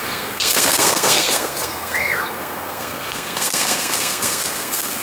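Flapping wing beats of an Egyptian vulture, a short rush of several quick flaps about half a second in, followed by a single sharp knock a few seconds later. Small birds chirp faintly in the background.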